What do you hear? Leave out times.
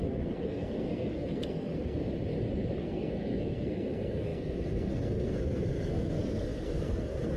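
Steady wind rumbling on the action camera's microphone over the wash of sea water around the rocks.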